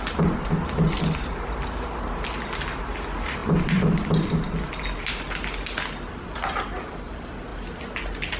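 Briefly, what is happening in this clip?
Handling noise from folding-door hardware: small plastic and metal parts clicking and rattling in the hand, a plastic bag crinkling, and a cardboard box and metal track knocking, in scattered clicks and rustles.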